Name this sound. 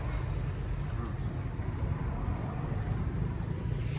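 fabric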